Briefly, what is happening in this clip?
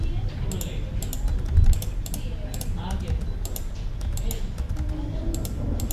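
Computer keyboard typing in short, irregular runs of quick key clicks.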